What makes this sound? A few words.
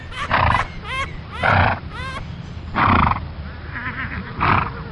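horse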